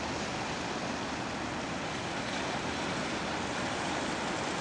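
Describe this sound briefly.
Ocean surf washing in over a shallow rocky tide flat.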